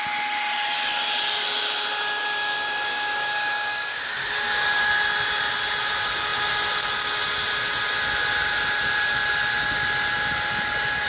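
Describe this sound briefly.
Makita RT0701C compact router spinning a 5/8-inch two-flute carbide bit at about 21,000 RPM on a CNC machine, flattening a maple slab: a steady high whine with the noise of the bit cutting wood.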